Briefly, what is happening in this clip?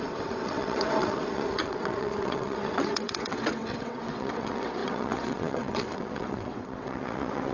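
Bicycle riding noise picked up by a bike-mounted camera: a steady rolling hum from the tyres on the trail, with scattered sharp knocks and rattles from bumps.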